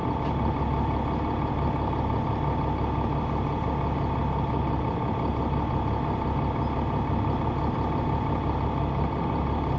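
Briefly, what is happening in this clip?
Caterpillar C9 ACERT diesel engine of a 2004 Neoplan AN459 articulated bus running steadily, heard on board from the rear seats, with a steady high whine over the engine sound.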